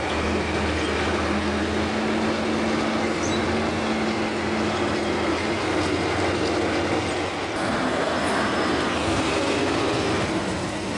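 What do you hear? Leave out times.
Heil Half Pack Odyssey front-loader garbage truck running: a steady diesel engine and drivetrain hum.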